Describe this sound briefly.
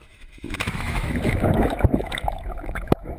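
Lake water sloshing and gurgling around a camera at the surface and underwater, with irregular sharp knocks.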